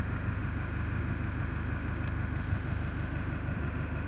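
Vehicle engine idling steadily, a low even rumble with a regular pulse.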